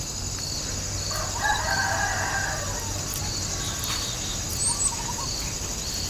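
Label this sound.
rooster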